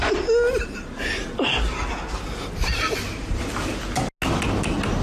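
A man chuckling under his breath in a few short bursts of suppressed laughter.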